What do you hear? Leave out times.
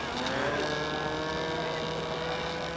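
Engines of a radio-controlled twin-engined model seaplane in flight, a steady buzzing drone.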